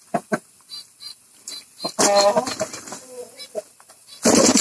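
Pigeons feeding: a few short taps early on, a pigeon's coo about two seconds in, then a loud close flurry of flapping wings and feathers near the end.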